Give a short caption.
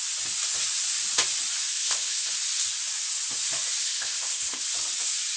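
Chicken wings frying in hot oil with garlic, onion and ginger in a nonstick frying pan.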